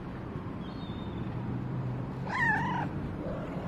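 Domestic cat meowing once, a short call with a rise and fall in pitch about two and a half seconds in.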